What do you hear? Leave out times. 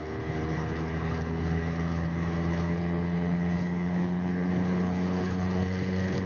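Vespa PX 125's single-cylinder two-stroke engine running under way as the scooter rides along.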